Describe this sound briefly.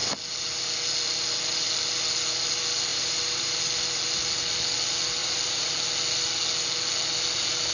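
Air hissing steadily at a 20.8R38 tractor-tyre inner tube.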